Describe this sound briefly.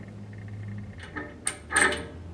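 A pump's packing gland being slid along the shaft and fitted over its cap screws.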